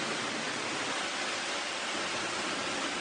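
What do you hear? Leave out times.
Henrhyd Falls, a 90-foot waterfall, heard from right beside its falling water.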